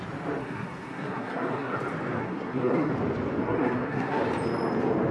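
Steady rushing, rumbling noise, with a few faint sharp knocks; the clearest knock comes about four seconds in.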